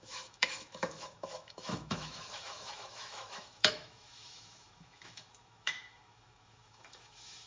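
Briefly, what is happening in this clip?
Wooden spoon stirring and scraping a thick butter-and-flour roux around a nonstick saucepan as it cooks, with irregular knocks of the spoon against the pan; this is the roux stage of a cheese sauce.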